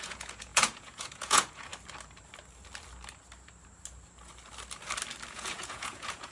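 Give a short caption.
A plastic parts bag crinkling and rustling as it is handled and opened.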